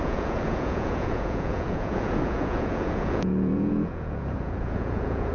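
Buell XB12X's air-cooled V-twin engine running on the move under heavy wind and road noise. Near three and a half seconds in there is a click, then a short rising engine note.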